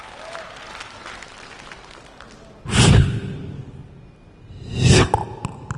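Human beatbox breath effects through microphones: two loud, breathy whooshes about two seconds apart, each under half a second long, between stretches of faint crowd noise.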